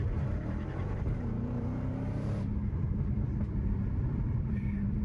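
2015 Dodge Hellcat's supercharged 6.2-litre V8 under hard acceleration, its pitch climbing and then levelling off about halfway through. Traction control is on, and the driver can feel it holding the car back.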